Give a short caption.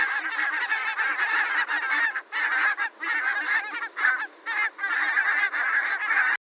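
A flock of geese honking continuously, many calls overlapping.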